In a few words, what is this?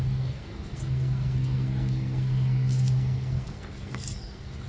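motor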